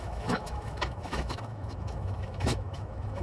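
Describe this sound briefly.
Scattered wooden knocks and thumps as heavy oak rounds are shoved up a ramp and onto a utility trailer.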